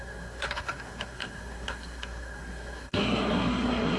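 Computer keyboard keystrokes: about ten sharp, irregularly spaced clicks over the first three seconds. Near the end the sound cuts abruptly to a steady low hum.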